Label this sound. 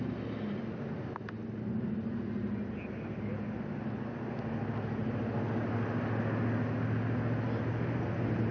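fire truck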